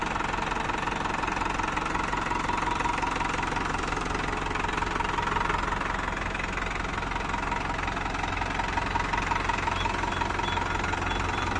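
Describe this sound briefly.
Kartar 5936 60 hp tractor's diesel engine idling steadily.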